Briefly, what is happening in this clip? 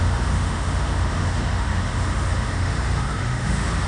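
Diesel engine of a heavy-haul truck running steadily under load as the rig hauls a steel bridge beam.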